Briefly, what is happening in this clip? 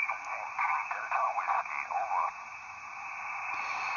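Single-sideband amateur voice transmissions from the QO-100 satellite's narrowband transponder, demodulated by an RTL-SDR and heard as thin, narrow-band radio speech over a steady hiss.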